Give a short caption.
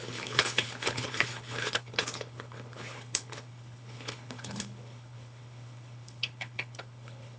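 Paper banknotes and a clear plastic binder pouch rustling and crinkling as cash is handled and slipped into the pouch, with small clicks.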